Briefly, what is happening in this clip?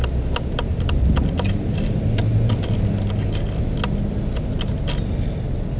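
A run of small, irregular clicks and taps as fingers handle a bike-mounted Contour action camera, over a low, steady hum.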